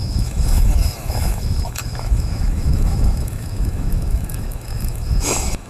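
An insect chirping steadily outdoors, short high chirps at one pitch about three times a second, over low rumbling noise. There is one sharp click about two seconds in and a brief hiss just before the sound drops quieter near the end.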